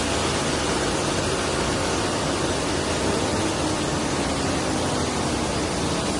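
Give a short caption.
Knuckle-crane recycling truck running, its engine and crane hydraulics giving a steady hum with a faint whine.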